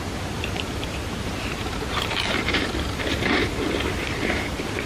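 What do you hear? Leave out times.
A person chewing and crunching a graham cracker coated in thick chocolate peanut-butter dip.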